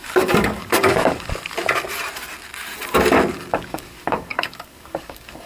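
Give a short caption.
Plastic housing of a water purifier's cooling unit being handled and pried apart.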